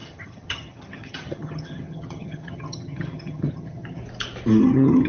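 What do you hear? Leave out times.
Close-up mouth sounds of people chewing and eating oxtail and rasta pasta, with many small wet clicks and light utensil taps.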